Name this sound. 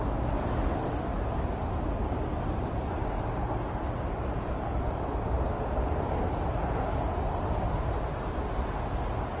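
jet engine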